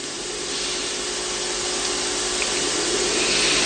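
Steady background hum and hiss with faint low tones, slowly growing louder.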